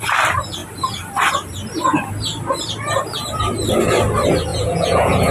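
Chickens clucking in short, separate calls. Through the second half a low rush of noise grows steadily louder.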